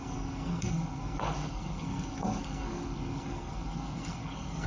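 Kitchen knife chopping on a wooden cutting board: a few sharp, separate knocks, the loudest about a second in, another a second later and a couple more near the end, over a faint low hum.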